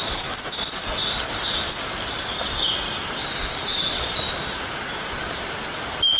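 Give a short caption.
Small birds chirping and trilling in short, high phrases over a steady outdoor hiss.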